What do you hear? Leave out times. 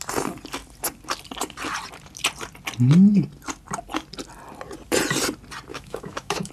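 Close-miked chewing of green onion kimchi and curry rice: wet crunching and many small crackling clicks of the mouth, with a few louder noisy bursts.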